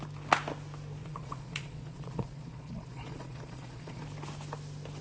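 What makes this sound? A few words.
paper bag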